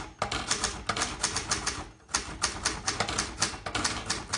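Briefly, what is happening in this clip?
Zeta manual typewriter being typed on.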